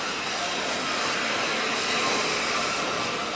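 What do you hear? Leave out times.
Small steam tank locomotive and a goods brake van passing close by along the platform.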